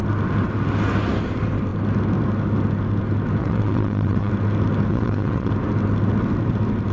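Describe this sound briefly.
Car cruising at motorway speed, heard from inside the cabin: a steady drone of engine and tyre-on-road noise with a constant low hum.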